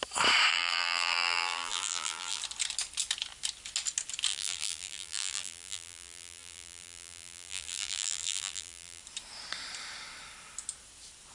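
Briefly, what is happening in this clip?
Typing on a computer keyboard.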